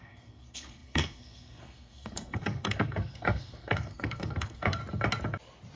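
A WAP 5100 Turbo pressure-washer pump head being set into a steel bench vise and clamped: one sharp knock about half a second in, then a quick run of irregular metallic clinks and knocks for about three seconds as the vise is tightened.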